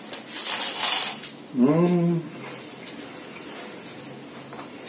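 A bite and chewing of crisp toasted bread spread with garlic sauce, then one short hummed "mmm" rising slightly in pitch about two seconds in.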